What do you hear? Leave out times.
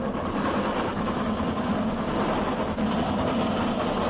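LMS 'Royal Scot' class three-cylinder 4-6-0 steam locomotive working a passenger train up a 1 in 100 climb, its exhaust beats steady and growing louder as it approaches.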